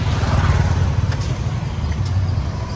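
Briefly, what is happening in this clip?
Steady low rumble of street traffic, swelling and fading as vehicles pass.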